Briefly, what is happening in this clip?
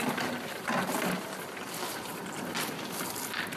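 Plastic toy bubble lawn mower pushed over grass: faint rattling with a few sharp clicks.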